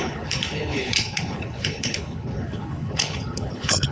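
Irregular light metallic clicks and ticks as piston rings are worked onto a Suzuki Ertiga gasoline engine piston by hand, with a sharper cluster of clicks near the end.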